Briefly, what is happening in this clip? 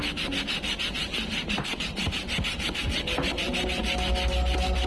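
Coarse grit-80 silicon carbide sandpaper on a hand sanding block, rubbed rapidly back and forth across a block of wood in an even, scratchy rhythm.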